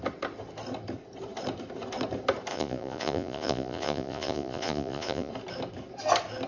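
Brother Innovis F420 computerised sewing machine stitching steadily, its needle mechanism ticking rapidly as it sews the opening of a padded fabric piece closed, then stopping just before the end.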